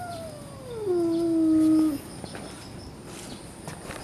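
Red tabby cat giving one long yowl that slides down in pitch, then holds low and gets louder before stopping about two seconds in: a cat's threat yowl in a face-off with another cat.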